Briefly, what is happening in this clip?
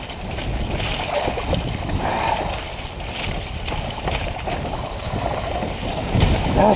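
Wind buffeting a helmet-mounted camera microphone over the rumble of mountain bike tyres rolling through wet mud on a descent, getting louder as the bike picks up speed.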